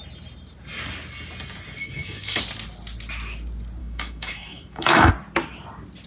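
Small clicks and rattles of clay beads in a clear plastic bead case being handled, with one loud knock about two-thirds of the way through.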